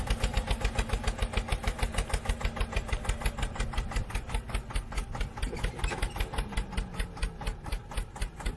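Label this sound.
tractor engine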